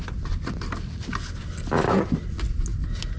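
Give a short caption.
Small clicks and scrapes of a pick tool and metal line fitting as a new O-ring is worked onto a BMW E46 transmission cooler fitting, over a low steady background rumble.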